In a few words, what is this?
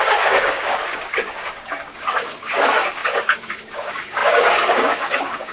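crickets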